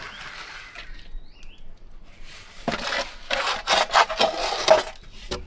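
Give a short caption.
A metal baking tray clinks and scrapes against the brick floor and glowing embers of a wood-fired oven as it is slid in, with charcoal clattering.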